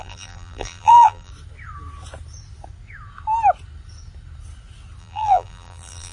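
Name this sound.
monkey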